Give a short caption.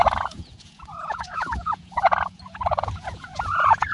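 A group of wild Rio Grande turkey gobblers gobbling over and over, their calls overlapping.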